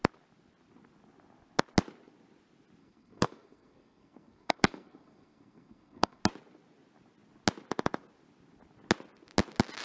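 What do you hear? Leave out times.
16-shot consumer firework cake firing shot after shot.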